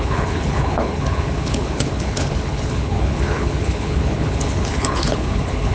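Kitchen knife cutting through a raw chicken leg on a cutting board: a sharp knock about half a second in and a few faint clicks from the blade, over a steady low hum.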